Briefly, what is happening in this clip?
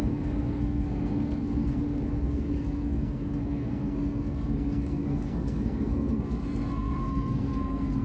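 VLocity diesel railcar under way, heard from the driver's cab.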